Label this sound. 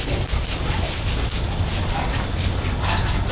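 dog claws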